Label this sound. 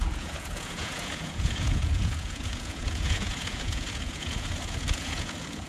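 concrete mix pouring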